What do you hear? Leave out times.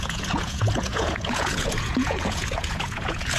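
Water splashing and trickling in small irregular splashes as a small redfish is brought in beside a kayak.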